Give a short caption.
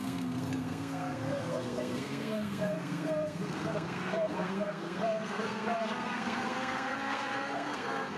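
Several autograss specials' engines racing together on a dirt track, their pitch rising and falling over one another as they accelerate and lift off through the corners.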